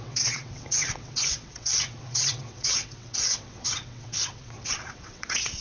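Threaded hood of a Neutrik male XLR connector being unscrewed by hand: a run of short, soft scraping rubs, about two a second, one for each twist of the fingers.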